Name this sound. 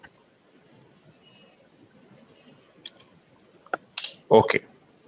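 computer mouse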